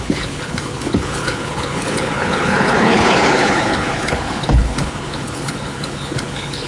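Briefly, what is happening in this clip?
A car passing by outside.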